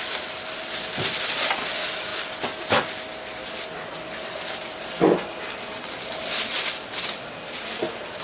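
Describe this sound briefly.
Kitchen utensils and dishes clattering at a food stall: irregular knocks and clinks of metal and crockery.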